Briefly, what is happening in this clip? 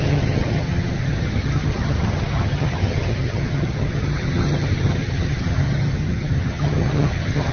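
Wind buffeting the microphone outdoors: a steady low rushing noise that swells and dips without letting up.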